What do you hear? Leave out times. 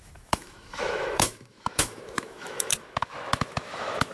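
Shotgun shots on a driven game shoot: more than a dozen sharp reports in quick, uneven succession, a few loud and close, the rest fainter.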